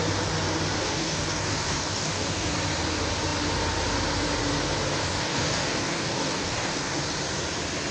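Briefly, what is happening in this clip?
Heavy-haul truck convoy on a wet road: a steady low diesel engine hum with tyre noise from the wet road surface.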